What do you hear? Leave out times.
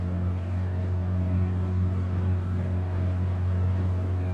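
A boat's motor running steadily, a constant low hum.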